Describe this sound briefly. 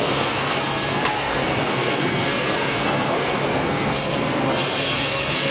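Sawmill machinery running steadily: a large circular saw blade spinning at the timber deck over a constant mechanical rumble and hum. A higher hiss comes and goes a few times.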